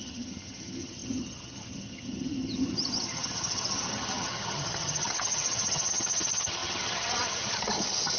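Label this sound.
insects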